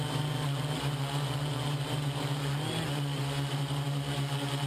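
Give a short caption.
XAircraft X650 V8 multirotor's electric motors and propellers humming steadily in flight, heard close up from its onboard camera. The pitch wavers slightly now and then as the throttle shifts.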